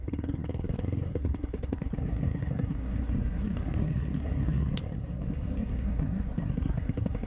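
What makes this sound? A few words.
dirt bike engine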